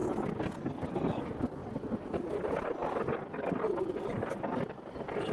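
Fireworks bursting and crackling in a continuous jumble of pops and rumbles, with wind on the microphone.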